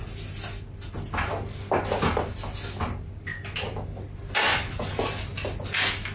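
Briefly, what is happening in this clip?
Scattered sharp knocks and clicks of objects being picked up, moved and set down on a cluttered office desk.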